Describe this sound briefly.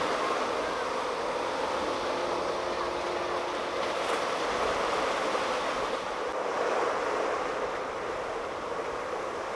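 Steady rush of wind and choppy water.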